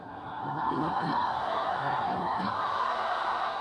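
Large crowd cheering and whooping, swelling over the first second and then holding steady.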